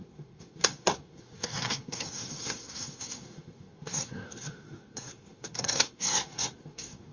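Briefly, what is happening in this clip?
Small scissors snipping through cardstock: a run of short crisp snips, irregularly spaced, cutting notches into the flaps of a box blank, with the rustle of the card sheet being turned and handled between cuts.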